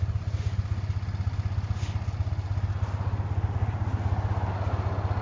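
Four-wheeler (ATV) engine running steadily with a low, rapidly pulsing hum.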